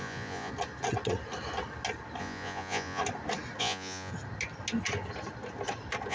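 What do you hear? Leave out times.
Ratchet wrench clicking in short, irregular runs of sharp metallic ticks while the bolts of an engine's intake manifold are turned down.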